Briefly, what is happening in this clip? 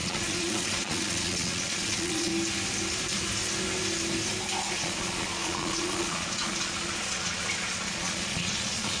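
Water running from a kitchen tap to fill a vessel for boiling, with a steady hiss and a faintly wavering tone. Underneath is the crackle of food frying in a pan on the stove.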